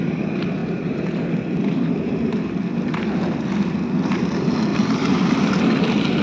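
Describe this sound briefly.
Steady road and wind noise from riding along a paved road, with no distinct engine note.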